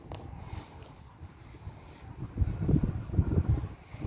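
Wind buffeting the microphone in uneven low rumbles, quiet at first and stronger over the last second and a half.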